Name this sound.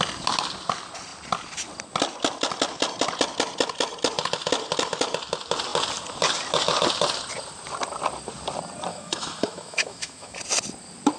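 paintball marker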